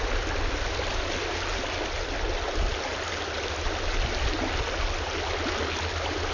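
Shallow creek water rushing over a gravel riffle around the wader's legs, a steady rushing hiss with a low rumble.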